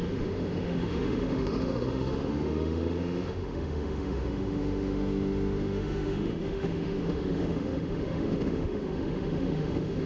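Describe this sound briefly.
Vespa PX150's two-stroke single-cylinder engine, fitted with a SIP Road 2.0 exhaust and a Polini air filter, running under way.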